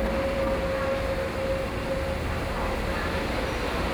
Kaohsiung Station, Taiwan - soundwalk
From the station hall, Then walk towards the direction of the station platform
Kaohsiung City, Taiwan, 15 May 2014, 10:36